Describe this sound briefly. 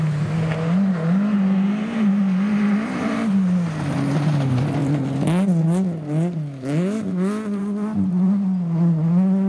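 Rally car engines on a gravel stage, revving hard and dropping back again and again through gear changes as the cars pass. First a Peugeot 205.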